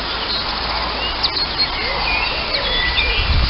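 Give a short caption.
Small birds chirping and singing over steady background noise.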